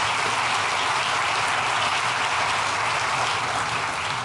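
Audience applauding: many people clapping together, steady, then fading over the last second.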